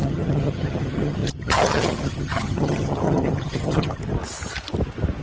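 Wind rumbling on the microphone, with bursts of water splashing in shallow muddy water around a fish, about one and a half seconds in and again near the end.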